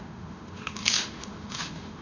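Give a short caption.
Close-up eating sounds of baked pork with crisp, charred skin and lettuce: wet chewing with scattered sharp crunches and bites at uneven intervals.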